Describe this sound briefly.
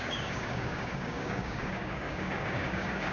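Automated sack-palletizing machinery running.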